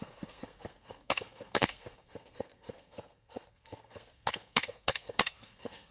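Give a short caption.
Airsoft guns firing.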